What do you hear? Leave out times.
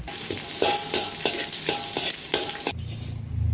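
Aromatics stir-frying in a hot wok.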